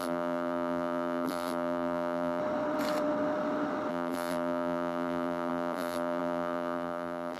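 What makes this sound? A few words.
angle grinder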